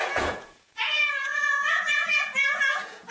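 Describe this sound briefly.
Cat meowing: a string of long, wavering meows, one after another.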